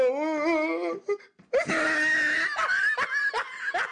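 Boys laughing loudly: a long wavering laugh, a short break, then a loud drawn-out voice about two seconds in that breaks into rhythmic bursts of laughter, about three a second.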